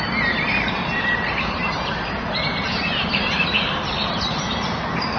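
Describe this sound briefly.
Several birds chirping and whistling in short, overlapping calls over a steady outdoor background hiss.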